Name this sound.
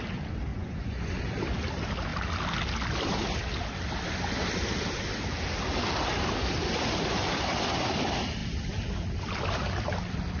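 waves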